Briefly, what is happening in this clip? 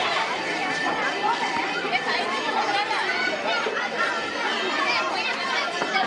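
Crowd chatter: many voices talking at once and overlapping, none standing out, at a steady level throughout.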